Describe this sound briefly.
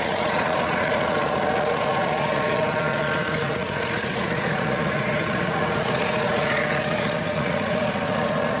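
Diesel locomotives of a freight train passing under power, their engines giving a steady drone.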